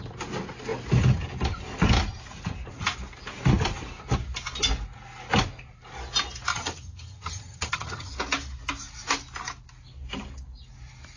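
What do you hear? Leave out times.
Clicks, knocks and metallic clatter from a sheet-metal RV converter housing and a replacement power-supply board being handled and fitted by hand.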